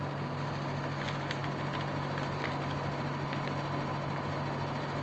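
A steady low hum with a faint higher tone above it and a few faint ticks.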